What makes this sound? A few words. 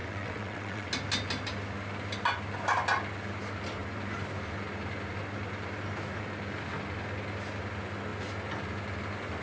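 ladle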